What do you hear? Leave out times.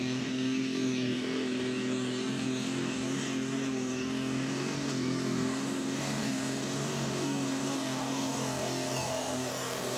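New Holland super stock pulling tractor's engine running flat out under load as it drags the weight sled, holding a steady pitch.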